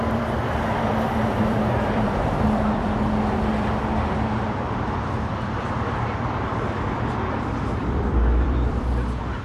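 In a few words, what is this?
fire truck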